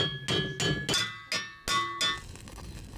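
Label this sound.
hammer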